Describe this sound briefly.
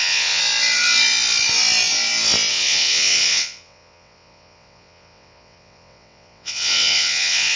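A motor-driven grinding disc grinding the steel edge of a shovel blade to sharpen it, a harsh, hissing grind.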